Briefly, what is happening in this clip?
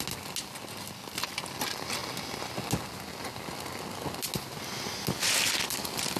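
A wood fire catching in a small stainless-steel camp stove, with sharp crackles and pops from damp kindling.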